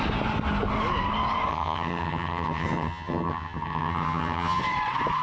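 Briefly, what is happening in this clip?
Turbocharged Mazda Miata drifting: its tyres squeal almost without a break while the engine revs rise and fall again and again.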